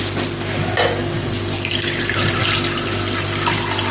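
Water poured from a bottle into a clay bowl of hand-rolled berkoukes pasta pearls to soak them, faint trickling and splashing over a steady low hum, with a single click about a second in.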